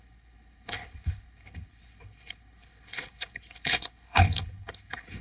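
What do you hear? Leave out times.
A strip of transfer tape pulled from its roll and pressed onto a thin card roof panel: scattered short rustles and taps.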